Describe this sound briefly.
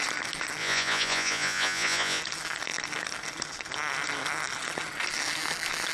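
Close-up handling noise: a plastic sack crinkling and rubber-gloved hands scraping against tree bark, making many sharp, irregular crackles. Insects buzz steadily underneath.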